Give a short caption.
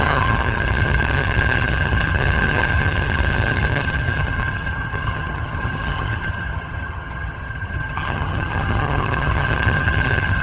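Motorcycle riding at low city speed, its engine running under steady wind and road noise on the microphone.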